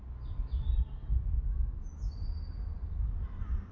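Wild birds calling in woodland: a couple of short high whistled notes about half a second in, then longer high notes, one falling, in the middle, over a steady low rumble.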